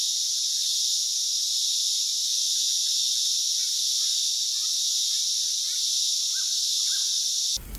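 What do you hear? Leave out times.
A steady, high-pitched chorus of summer insects, starting and cutting off abruptly at edits, with faint chirps underneath. It is framed by broad outdoor noise with a low rumble before it and after it.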